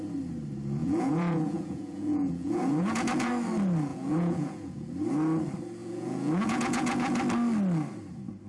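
Modified Audi R8 Spyder revved repeatedly while standing still: about six rev blips, each rising and falling back to idle, the longest about six and a half seconds in.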